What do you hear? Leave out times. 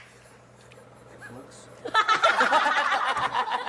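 Four sharp smacks in quick succession.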